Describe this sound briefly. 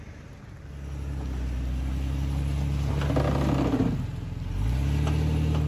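Jeep Cherokee XJ's 4.0-litre inline-six running at low revs while crawling over rough dirt.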